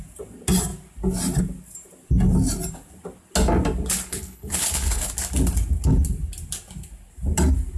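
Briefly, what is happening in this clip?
Kitchen knife chopping napa cabbage on a cutting board: a long run of knocks as the blade cuts through the crisp leaves and hits the board.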